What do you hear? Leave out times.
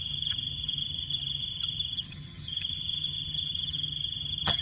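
Cricket trilling at night.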